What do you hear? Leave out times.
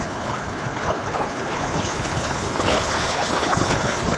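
Steady rush of wind and choppy sea water.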